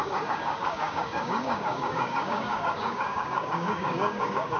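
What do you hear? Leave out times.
HO-scale model steam locomotive running with a train of flat cars.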